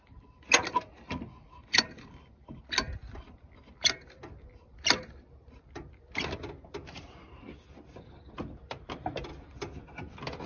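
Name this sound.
caulking gun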